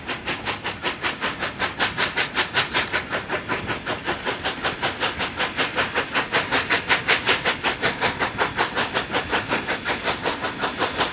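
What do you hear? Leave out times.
Two Rio Grande K-36 narrow-gauge steam locomotives, 483 and 484, double-heading a freight train, their exhaust chuffing in a rapid, steady beat.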